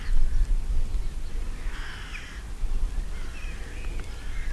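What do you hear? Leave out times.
Crows cawing repeatedly, many short harsh calls one after another, over a low rumble that rises and falls.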